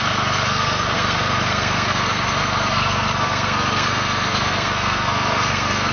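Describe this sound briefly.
Small petrol engine running steadily, belt-driving a meat grinder that is mincing fish and feed pellets into eel feed.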